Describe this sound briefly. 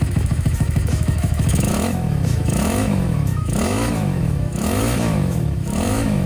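Honda single-cylinder motorcycle engine running through a cheap knockoff (KW) slip-on silencer. It idles with a fast low putter.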